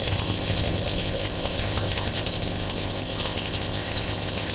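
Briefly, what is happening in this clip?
Water pouring from a plastic pipe into a basin in a rock and spilling and trickling down the rock face of a small man-made waterfall.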